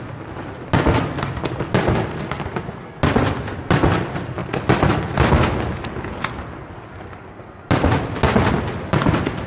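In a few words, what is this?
fireworks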